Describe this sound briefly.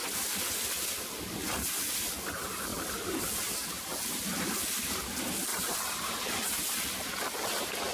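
Strong wind of about 25 knots buffeting the microphone over rough, choppy water. Waves splash and rush in irregular hissing surges.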